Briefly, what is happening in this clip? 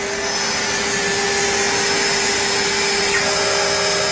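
CNC router spindle running at a steady whine while its engraving bit carves a pattern into MDF, the cutting adding a hiss.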